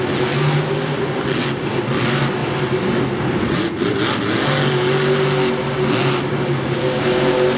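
Monster truck's supercharged V8 engine running loud under heavy throttle, revving in repeated bursts through a freestyle run.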